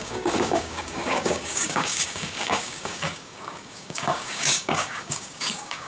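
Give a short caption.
Rigid cardboard album boxes being handled: scattered taps, knocks and rustles as boxes are turned over, set down and a lid lifted.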